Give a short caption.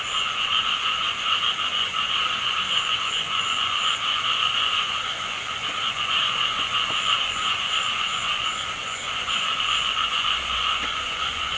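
A steady chorus of frogs calling, dense and continuous, with a higher, rapidly pulsed call that comes and goes in short runs.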